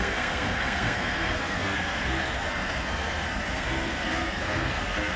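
Shinkansen bullet train passing at speed: a steady rush of wheel and air noise over a low rumble. A thin high whine joins about one and a half seconds in.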